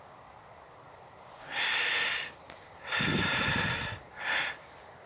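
Three short breaths close to the microphone, the middle one longest and loudest.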